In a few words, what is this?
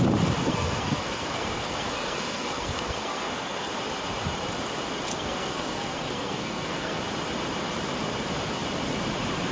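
wind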